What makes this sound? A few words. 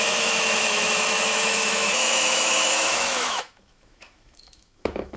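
drill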